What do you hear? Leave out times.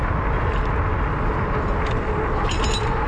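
Bicycle riding along a city street, heard from a handlebar-mounted camera: steady wind rush and road rumble, with a faint hum that drifts slowly in pitch. A few sharp rattles stand out along the way.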